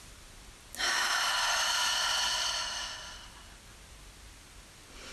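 A woman's deliberate breath in a breathing exercise: a loud, airy exhale through the mouth begins suddenly about a second in and fades away over about two seconds. A fainter breath follows near the end.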